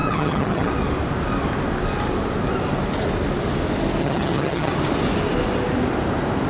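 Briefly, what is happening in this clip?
Steady low rumble of city street traffic: cars and buses passing on a downtown street.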